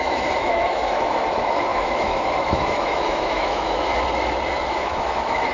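A 1/10-scale RC crawler truck's 550-size electric motor and gears whining steadily as it drives through grass, with one short knock about two and a half seconds in.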